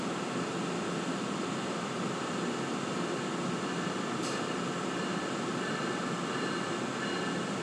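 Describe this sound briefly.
NJ Transit ALP-46A electric locomotive standing at the platform, its onboard blowers and equipment running with a steady drone and a high whine.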